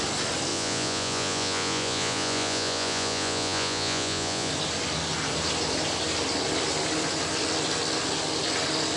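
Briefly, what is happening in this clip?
Plaster spraying machine running steadily: a steady hum from the machine with an even rushing hiss from the spray gun as gypsum plaster is sprayed onto a wall.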